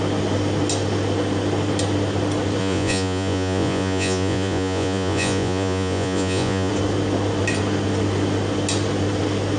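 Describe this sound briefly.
Samsung Eco Bubble front-loading washing machine running a wash, its drum turning the load with a steady motor hum.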